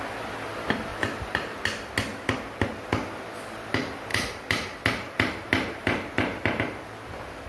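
Hammer blows on wood, about three half a second in two runs with a short pause between, as a wooden leg post is knocked into a joint of a glued frame. A steady low hum comes in near the end.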